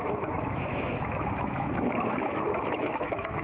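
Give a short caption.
Underwater ambience heard through a camera's housing: a steady bubbling gurgle from scuba divers' exhaled air.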